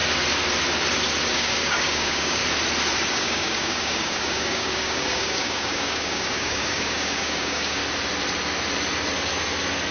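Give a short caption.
Engine of a rail-mounted ballast displacer running steadily as the machine travels off along the track, its sound slowly fading.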